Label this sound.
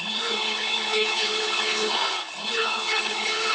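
power plane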